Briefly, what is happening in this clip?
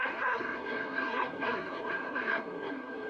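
Cattle mooing: about five long, loud moos one after another, each rising and falling in pitch.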